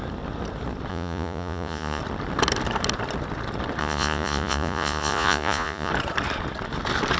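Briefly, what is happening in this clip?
Bicycle rolling fast over a rough dirt trail behind a running dog team: a continuous rumble of tyres and frame that swells and fades.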